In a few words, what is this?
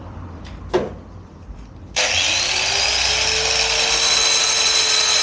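angle grinder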